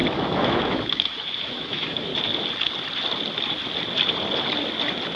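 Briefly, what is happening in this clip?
Wind buffeting the microphone and water rushing and splashing along the bow of a Hobie Tandem Island sailing kayak under sail.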